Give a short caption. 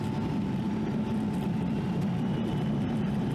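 Inside a jet airliner's cabin during the landing rollout.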